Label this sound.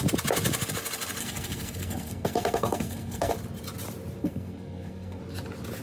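pouring salt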